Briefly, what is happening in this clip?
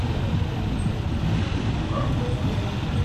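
Tricycle's motorcycle engine running steadily while riding, a low rumble with road noise.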